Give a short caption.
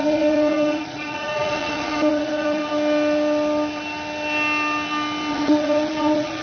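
CNC wood-carving router spindle running at a steady whine while its bit cuts fluting into wood.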